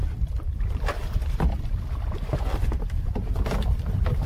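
Wind rumbling on the microphone and water slapping against a boat's hull, with a few short, sharp knocks and clicks scattered through.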